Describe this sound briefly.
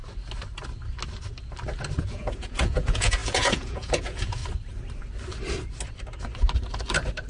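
Irregular small clicks, scrapes and knocks of an Allen wrench and fingers working a ground wire into the screw terminal under an RV converter charger.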